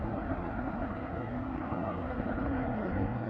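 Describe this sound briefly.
Jet engine noise from a Boeing 767-300F freighter's GE CF6-80C2 turbofans as it rolls along on the ground.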